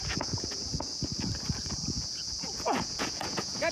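Cricket bat striking a weighted tennis ball with a sharp knock about three seconds in, after a couple of fainter knocks earlier. A steady high-pitched insect chorus runs underneath throughout.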